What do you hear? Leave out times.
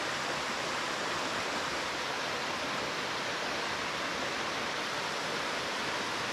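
A shallow, rocky mountain river running over stones and small riffles: a steady, unbroken rush of water.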